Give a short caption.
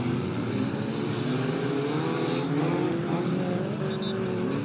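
Stock car engines running and revving together. Several engine notes overlap, rising and falling as the cars accelerate and lift off.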